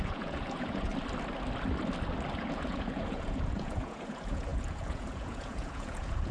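Glacial meltwater stream flowing over rocks between the ice, a steady rush of running water.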